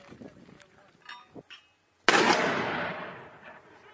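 A mortar firing: a single sharp blast about two and a half seconds in, with a long rolling echo that dies away over about a second and a half. Faint clicks and rustles of handling come before it.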